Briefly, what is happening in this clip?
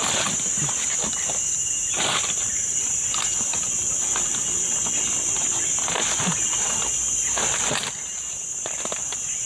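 Steady high-pitched drone of forest insects, with scattered rustles and knocks as a backpack is rummaged and durians are pulled out of it.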